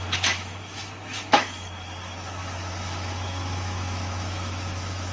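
Komatsu PC200 excavator's diesel engine running with a steady low drone. A sharp knock comes about a second in, just after a couple of fainter clatters.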